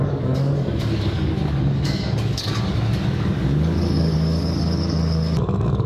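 Three-rotor Mazda RX-7 with a street-ported rotary engine, running at a steady idle with small uneven shifts in its note; it is untuned and still has idling stumbles. A steady high whine joins about three and a half seconds in.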